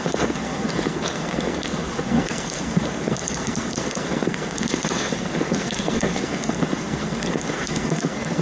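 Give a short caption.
Footsteps crunching in fresh snow at a steady walking pace, with scattered sharp high clicks among the steps.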